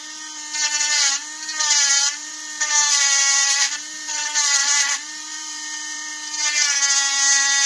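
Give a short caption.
Mini rotary engraver pen running with a high whine, its pitch sagging slightly as the fine bit is pressed into the wooden knife handle.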